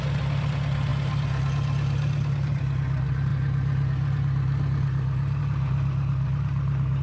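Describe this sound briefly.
1955 Ariel Square Four MkII 1000cc four-cylinder engine idling steadily, warm after a ride.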